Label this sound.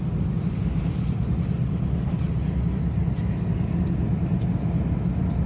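diesel locomotive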